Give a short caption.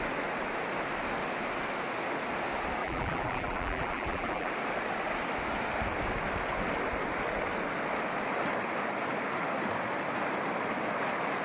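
Shallow mountain river rushing and splashing over a rocky bed, a steady, even roar of running water.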